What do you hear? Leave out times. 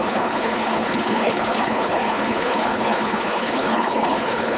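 Klaeger & Müller HBS 320 G metal-cutting band saw running free, not cutting. There is a steady, unchanging hum with several fixed tones and an even hiss over it.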